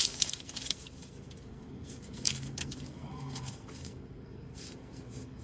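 Paper receipt crinkling and rustling as it is unfolded in the first half-second, then a steady low hum inside a car cabin, with a few faint paper rustles later on.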